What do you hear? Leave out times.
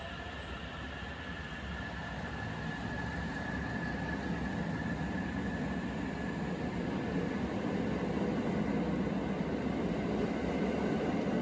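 A JR West limited express electric train pulls out of the platform.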